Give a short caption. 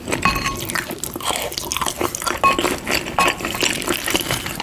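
Close-miked chewing and wet mouth sounds of eating soft shepherd's pie: many irregular smacks and clicks.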